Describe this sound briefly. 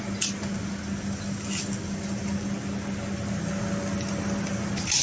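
Mini ceiling fan running with a steady electric motor hum.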